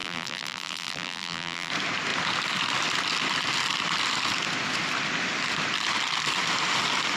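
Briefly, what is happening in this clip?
Plastic pasta packet crinkling in the hands in repeated bursts as it is opened and the pasta tipped into a pot, over a steady rushing noise.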